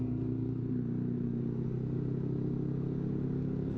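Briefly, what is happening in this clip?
Motorcycle engine running steadily.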